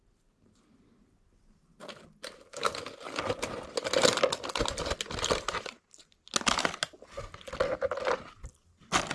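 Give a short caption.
Paper fast-food packaging rustling and crinkling as hands dig into a plastic bucket and pull out a fries carton.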